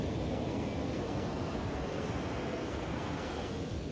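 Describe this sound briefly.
Ocean surf: waves breaking and washing up a beach in a continuous rush.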